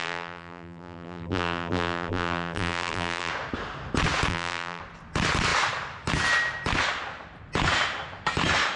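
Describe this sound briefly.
Pistol shots fired in quick pairs and short strings, more than a dozen cracks, each trailing off briefly: a competitor shooting a USPSA stage.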